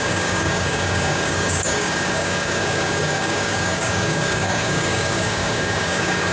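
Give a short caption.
Steady background hiss and hum with a faint high steady whine, broken by a few faint short clicks.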